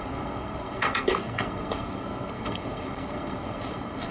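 A quick cluster of three or four light clicks about a second in, then a few fainter ticks: aluminum parts knocking together as the tightly fitted gantry side piece is handled in its machined slot.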